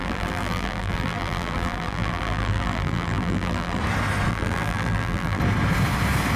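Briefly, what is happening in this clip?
Heavy airport snow-removal trucks with front rotary sweeper brooms working snow off the pavement: steady, continuous engine rumble and sweeping noise.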